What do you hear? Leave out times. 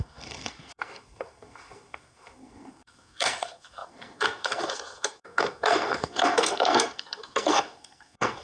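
Hand work on a DeWalt DW735 thickness planer that is not running: irregular knocks, clunks, clicks and rattles of its plastic and metal parts as the top is opened and parts are handled.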